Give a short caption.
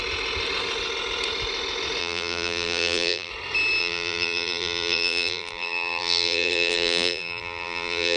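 RC model tipper truck's motor and drivetrain running steadily.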